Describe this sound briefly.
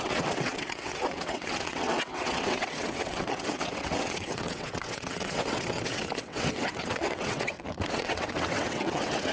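Inflated latex modelling balloons (a black 160 being worked into a pinch twist on a gray balloon head) rubbing and crackling against each other as they are twisted and pushed into place, a continuous dense crinkly rub.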